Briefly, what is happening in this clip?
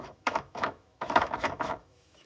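Handling noise.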